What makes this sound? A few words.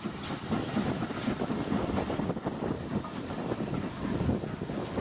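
steam locomotive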